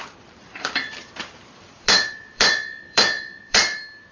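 About a 3-pound hammer striking hot iron on an anvil, drawing the bar out to a point. After a few lighter knocks, five hard blows start about two seconds in, about two a second, each ringing on between strikes.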